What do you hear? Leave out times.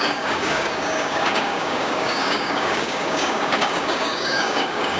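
An induction forging line running.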